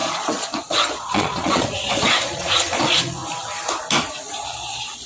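Spatula stirring and scraping thick masala paste as it fries in a kadai, in short repeated strokes, with one sharp knock about three and a half seconds in.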